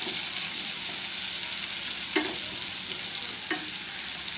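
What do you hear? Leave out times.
Sliced onions sizzling in hot oil in a pan while a wooden spoon stirs them. The sizzle slowly fades.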